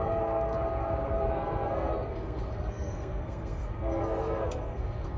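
Approaching freight locomotive's multi-note air horn: a long blast that ends about two seconds in, then a short blast about four seconds in, over a steady low rumble. The long-then-short spacing fits the standard long-long-short-long grade-crossing signal.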